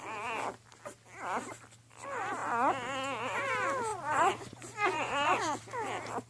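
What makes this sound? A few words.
puppy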